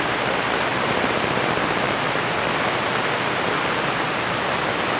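CB radio receiving on channel 22 with the squelch open: a steady hiss of band static from its speaker while the operator listens for skip stations.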